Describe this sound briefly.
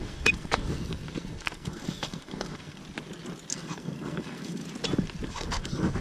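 Mountain bike riding down a rough dirt trail: tyres crunching over dirt and stones and the bike clattering over bumps, with wind rumbling on the microphone.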